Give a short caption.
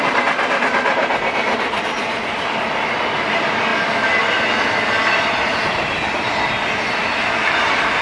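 Double-stack container train's loaded well cars rolling past, a loud steady rumble of steel wheels on rail with clickety-clack over the rail joints.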